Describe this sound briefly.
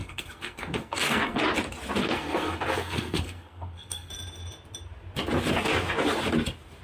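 Dry cat kibble poured from a bag into a ceramic bowl, the pellets rattling in a few separate pours.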